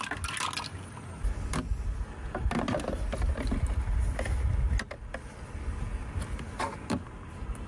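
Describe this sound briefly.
Ice cubes clinking and rattling as they are scooped out of a portable ice maker into a metal enamel mug, with the clatter of the ice maker's plastic basket, scoop and lid being handled. The sound is a string of irregular clicks and knocks, with stretches of low rumble from handling.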